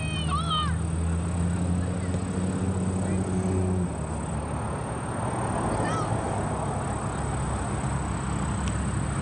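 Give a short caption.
Distant shouts and calls from youth soccer players on the field, over a steady low mechanical hum that shifts pitch in steps a few times.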